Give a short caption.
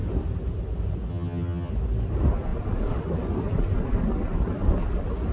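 Water taxi underway at steady cruising speed: a low engine drone with water rushing along the hull and wind on the microphone.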